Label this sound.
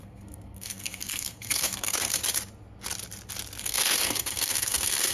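plastic packaging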